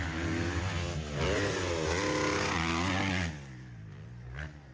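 Motocross dirt bike engine revving hard, its pitch climbing and dropping again and again through the gears. It is loudest in the middle, falls away suddenly about three and a half seconds in, and rises briefly once more near the end.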